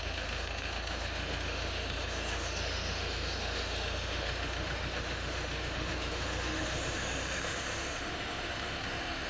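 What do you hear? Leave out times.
A motor running steadily, like an idling engine, with a low hum and a fast, even knock; it is turning a miniature belt-driven water pump.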